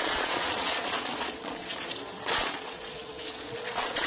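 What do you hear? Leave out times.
Bissell upright vacuum cleaner running on carpet with a steady motor whine, surging loudly with rushing and crackling as it sucks up crunchy debris.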